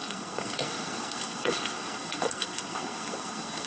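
A Bedlington terrier's paws crunching in fresh snow: a few faint, sharp crunches, the two loudest about a second apart, then a brief cluster of smaller ones.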